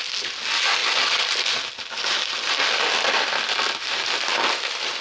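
Plastic bubble wrap being pulled off and unwrapped by hand, crinkling and rustling in repeated bursts.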